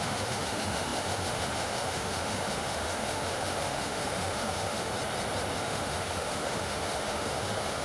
YuMen Gate, 埔里鎮成功里 - Rivers and cicadas
The sound of the stream, Rivers and cicadas, Bridge
Zoom H2n MS+XY +Spatial audio
Nantou County, Taiwan